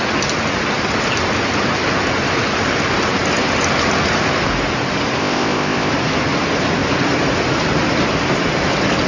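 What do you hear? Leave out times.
Steady heavy rain falling, an even hiss of drops on wet ground.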